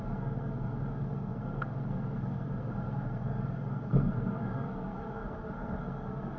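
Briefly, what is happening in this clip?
Car engine and road noise from a car driving along, heard from inside: a steady drone whose low hum fades and returns.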